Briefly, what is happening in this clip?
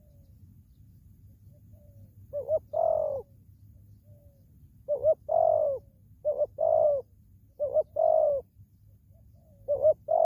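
Spotted dove cooing.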